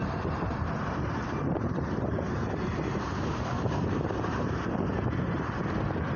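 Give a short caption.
Car driving in city traffic: steady road and engine noise, with a low rumble of wind on the microphone.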